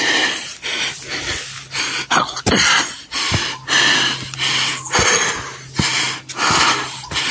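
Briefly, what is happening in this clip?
A person breathing hard close to the microphone while walking briskly.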